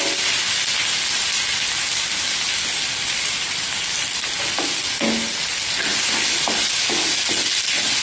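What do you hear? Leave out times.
Ginger, garlic and green chilli paste sizzling in hot sesame oil in a clay pot.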